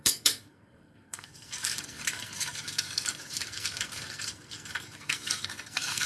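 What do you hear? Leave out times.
Metal spoon stirring spiced tamarind water in a small metal bowl. A few sharp clinks of spoon on bowl come first.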